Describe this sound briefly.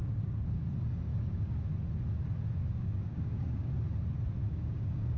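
Boeing 747 cabin noise during the climb after takeoff: a steady, low drone of engines and rushing air, heard from inside the cabin at a window seat.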